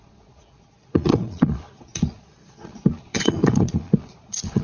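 Irregular metallic clinks and knocks from small locking pliers and an aluminium engine cylinder head being handled and set down on a wooden bench, starting about a second in.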